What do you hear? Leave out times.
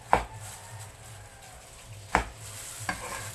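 Large kitchen knife slicing tender roast beef on a wooden cutting board.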